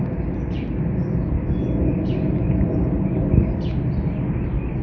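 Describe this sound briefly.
Steady low rumble of a four-engine jet airliner passing high overhead, with small birds chirping in short high notes throughout.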